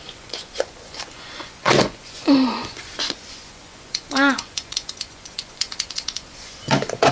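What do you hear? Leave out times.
Handling of an Apple Siri Remote, its box and a plastic case on a desk.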